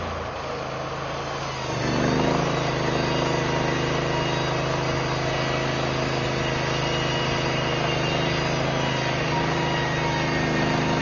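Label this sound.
sawmill engine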